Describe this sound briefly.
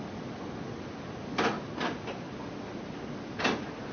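Pioneer CT-M6R six-cassette changer's tape transport clicking and clunking over faint hiss during a blank stretch of tape, as the deck senses the blank and reverses the tape direction.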